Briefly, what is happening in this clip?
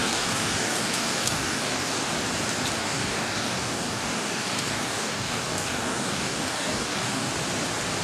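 Steady rain falling on a wet driveway and standing puddles, a constant even hiss with a few faint ticks of drops.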